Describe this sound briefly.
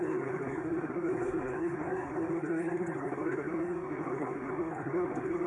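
Airbus A330 taxiing, heard from inside the passenger cabin over the wing: a steady jet-engine hum with a constant drone and the rumble of the rolling airliner.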